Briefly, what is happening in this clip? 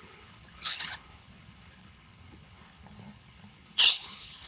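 An infant monkey screaming in shrill, high-pitched shrieks, five in all.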